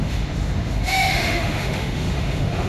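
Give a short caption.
Freight train of bauxite ore wagons rolling past close by: a steady low rumble of steel wheels on the rails.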